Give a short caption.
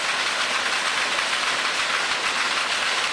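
Schiffli embroidery machine with a retrofitted servo drive running at about 130 RPM.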